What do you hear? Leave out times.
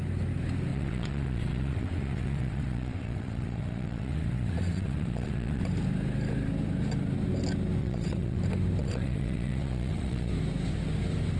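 A steady low motor drone, like an engine running.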